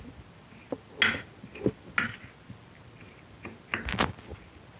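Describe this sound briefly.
Metal spoon clinking and scraping against a ceramic bowl while stirring dry ground spices: a series of sharp, irregular clinks.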